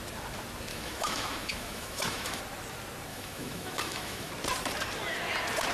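Badminton rackets striking a shuttlecock during a rally: a series of sharp hits at uneven spacing over the steady hum of the hall.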